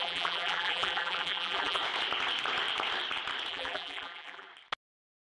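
A room full of people applauding, many hands clapping together; the applause fades out toward the end and stops abruptly.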